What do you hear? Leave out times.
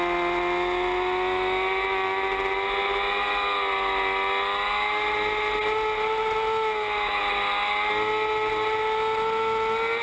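Suzuki GSX-R600 race bike's inline-four engine at racing revs, heard from on board.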